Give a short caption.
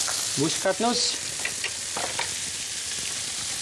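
Small Knöpfle dumplings frying in a pan: a steady sizzle.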